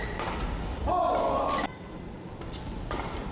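Badminton rackets striking a shuttlecock in a rally, several sharp cracks. About half a second in comes a loud burst of shouting voices, the loudest sound, which stops abruptly halfway through.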